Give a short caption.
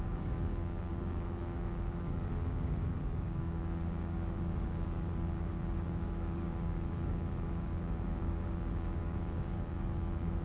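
Quicksilver Sport 2S ultralight aircraft's engine and propeller running at a steady speed, a loud, constant drone that holds one pitch throughout.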